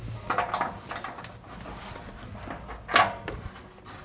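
A few scattered clicks and clanks of a wrench and gloved hands working on a water heater's flex water-line fitting, with the sharpest clack about three seconds in.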